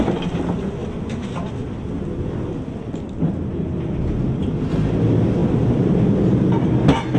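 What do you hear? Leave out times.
EKG-12 electric rope shovel heard from its cab, its drive motors and gearing whining and humming with a pitch that rises and falls as the bucket swings, dumps coal into a railway dump car and digs. There are a few sharp metallic knocks from the bucket and rigging.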